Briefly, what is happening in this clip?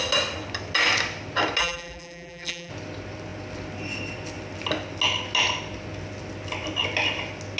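Stainless knife and fork clinking and scraping on a ceramic dinner plate while cutting into a sauced chicken drumstick. The clinks come in scattered clusters.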